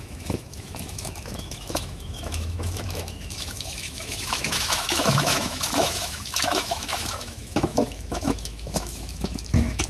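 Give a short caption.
Water splashing and dripping as a landing net of live trout is emptied into a floating net pen, the fish thrashing at the surface.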